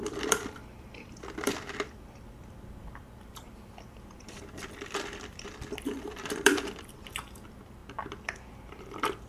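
Sips through a straw from an iced drink in a plastic cup, with scattered clicks of ice against the cup and a few chewing crunches.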